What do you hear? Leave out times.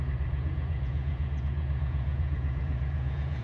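G22 diesel-electric locomotive's EMD 645 two-stroke diesel engine running steadily during shunting.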